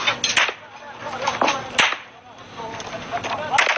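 Three sharp gunshots about a second and a half apart, the middle one the loudest.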